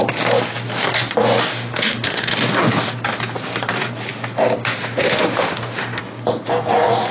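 Scissors snipping through stiff kraft pattern paper, with the paper crackling and rustling as it is cut and lifted, in irregular short crackles. A low steady hum runs underneath.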